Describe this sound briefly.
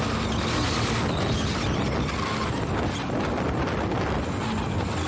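Engine of the vehicle carrying the camera, running at a steady drone as it drives along the street, with road and wind noise over it.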